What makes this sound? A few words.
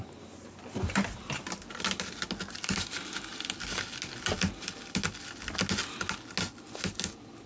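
cat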